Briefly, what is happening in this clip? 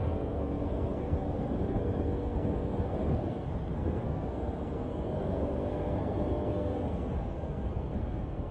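Honda PCX 125 scooter's single-cylinder four-stroke engine under way, its note rising and falling several times as the rider accelerates and eases off, over a steady low wind rumble on the microphone.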